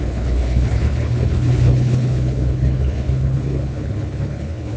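A low rumble, with a steady low hum that is strongest through the middle.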